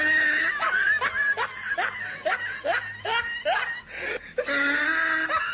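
Laughter: a run of short, repeated laughs with a high-pitched voice.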